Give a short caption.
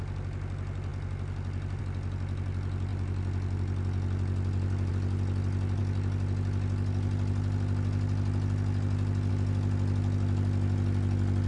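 Diesel engine of heavy construction machinery running steadily.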